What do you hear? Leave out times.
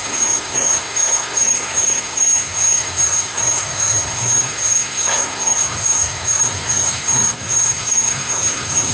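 Electric drive motors of a puzzle parking lift running as its platforms shift sideways and lower on chains and steel ropes.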